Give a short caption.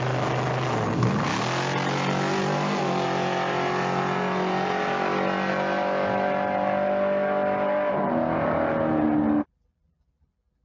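Drag-racing pickup truck's engine doing a burnout on the wet pavement: it revs.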